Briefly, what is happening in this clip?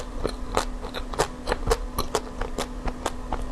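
Biting and chewing chocolate-coated ice cream cakes: the hard chocolate shell cracks and crunches in a steady run of small sharp cracks.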